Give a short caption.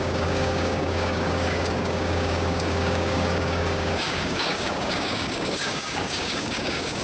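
Gipokombi RC 130 FDR mobile impact crushing and screening plant running under load: a steady clatter of the conveyors, vibrating screen and crushed rubble falling.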